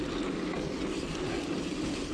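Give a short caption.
Mountain bike riding over a dirt singletrack: steady tyre roll and bike rattle mixed with wind buffeting the camera microphone.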